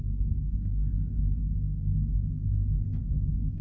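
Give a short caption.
Low rumble inside a moving gondola cabin.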